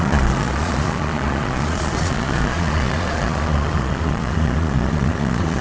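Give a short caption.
Car being driven through city traffic, heard through a dashcam in the cabin: a steady low drone of engine and road noise.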